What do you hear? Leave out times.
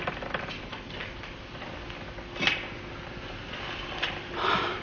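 A few scattered clicks and soft knocks.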